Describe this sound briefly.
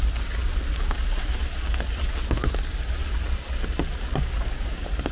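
Light rain in woodland: scattered raindrops tap at irregular moments.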